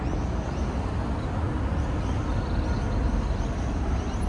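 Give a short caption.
City street background: a steady low rumble of traffic, with small birds chirping faintly now and then.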